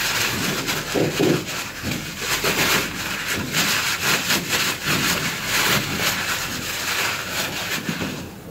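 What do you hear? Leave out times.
Paper towel rustling and rubbing as a solvent-cleaned ball bearing is wiped dry by hand.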